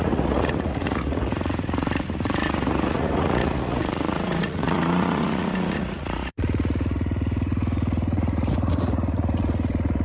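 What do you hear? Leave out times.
Kawasaki dirt bike engine running.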